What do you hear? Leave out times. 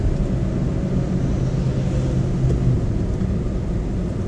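Car engine and road noise heard from inside the car while driving: a steady low rumble.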